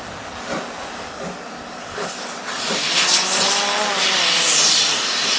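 C11 steam locomotive releasing steam with a loud hiss for about three seconds, starting about two and a half seconds in, over the quieter sound of the train running.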